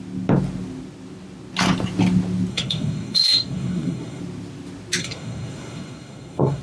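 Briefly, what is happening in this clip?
Small craft gems and paper pieces handled on a cutting mat: a few light, scattered taps and clicks as gems are picked up and set in place.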